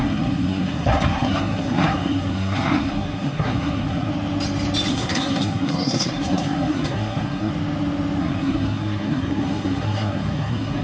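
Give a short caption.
Komatsu PC210LC hydraulic excavator's six-cylinder diesel engine running steadily under working load while the steel bucket scrapes into a slope of soil and rock, with repeated knocks and clatter of stones and earth.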